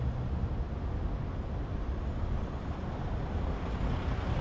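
Steady road and traffic noise of a car driving through city streets, with most of the sound in a low rumble.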